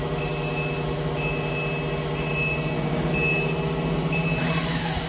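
Lifting-type vacuum emulsifier raising its lid and agitator frame: a steady motor hum with a high warning beep repeating about once a second. A loud hiss starts near the end.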